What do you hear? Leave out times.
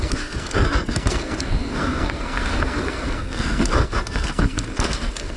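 Enduro motorcycle on a rough section: the engine revs unevenly amid repeated knocks and clatter.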